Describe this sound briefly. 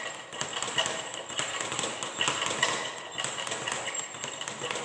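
Leather speed bag being punched continuously, rattling rapidly and steadily as it rebounds off its overhead platform.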